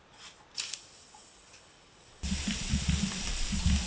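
Red-hot annealed copper bonsai wire coil set down on wet concrete, the water flashing to steam: a loud sizzling hiss that starts suddenly about two and a half seconds in and keeps going.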